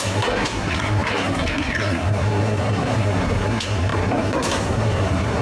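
Kitchen work sounds: scattered knocks and clinks with water sounds over a steady low hum. The liquid sounds are busiest in the first two seconds.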